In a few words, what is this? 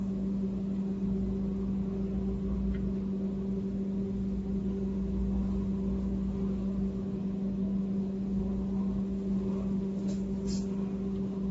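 hum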